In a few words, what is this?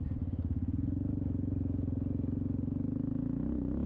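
ATV engine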